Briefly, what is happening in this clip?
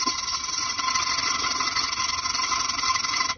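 Wire brush scrubbing an aluminium strip in fast back-and-forth strokes, cleaning the metal bright before it is joined with aluminium brazing rod. The scrubbing is loud and continuous, with two short breaks.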